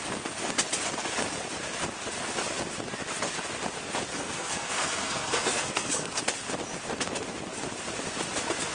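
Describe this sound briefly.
Passenger train running along the track, heard from an open carriage window: a steady rumble of wheels on rails with short clicks from the rail joints.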